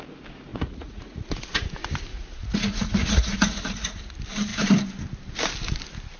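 Footsteps on dry leaf litter and twigs, an irregular run of rustles and small snaps, busiest in the middle.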